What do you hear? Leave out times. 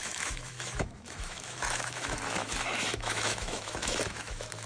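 Thin striped gift-wrapping paper crinkling and rustling as hands unfold and pull it open from a small present.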